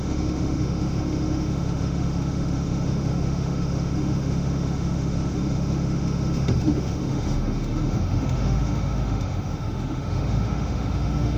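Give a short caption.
Engine and road noise of a vehicle driving slowly in traffic, heard from inside the cab.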